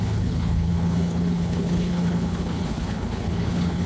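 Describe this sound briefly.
Off-road dune buggy engine running at a fairly steady speed, with a low rumble beneath its hum.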